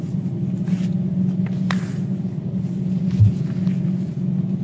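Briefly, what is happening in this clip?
Steady low hum of a microphone's background noise.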